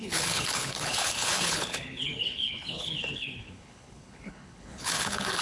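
Dry leaf litter and grass rustling and crackling as a porcino mushroom is grasped and pulled from the forest floor, in two bouts, one early and one near the end. In between, a bird sings a short series of high chirps.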